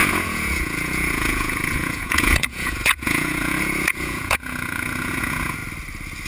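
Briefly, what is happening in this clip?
KTM enduro motorcycle engine running on the trail.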